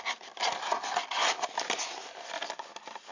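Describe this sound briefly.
Cardboard display box being folded and pressed into shape by hand.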